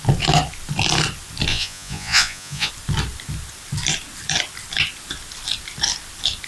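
Alaskan Malamute gnawing a big turkey bone, with irregular crunches and cracks as its teeth bite into the bone. The loudest crunches come a second or two in, followed by smaller ones.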